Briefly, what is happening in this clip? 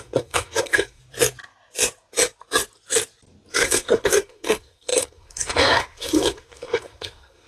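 Crisp crunching and chewing of raw green tamarind pods, bite after bite in quick runs with short pauses.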